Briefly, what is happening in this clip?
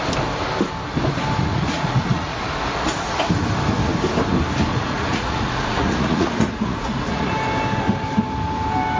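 Hokutosei sleeper train running, heard from inside the passenger cars: a steady rumble of wheels on rail with small clicks and rattles.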